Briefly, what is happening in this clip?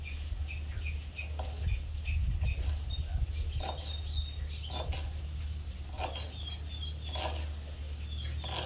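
Kitchen knife chopping onions on a wooden cutting board: irregular knocks of the blade hitting the board. Small birds chirp over and over in the background, and a steady low hum runs underneath.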